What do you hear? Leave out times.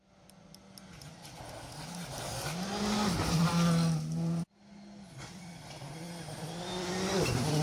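A string of World Rally Cars driven flat out on a gravel stage, about seven passes in all. Each comes closer with its turbocharged four-cylinder engine revving up and down through gear changes and growing louder, and each is cut off abruptly by an edit.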